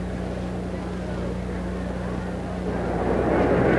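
Steady low electrical hum and hiss of an old film soundtrack, with a faint wash of noise swelling near the end.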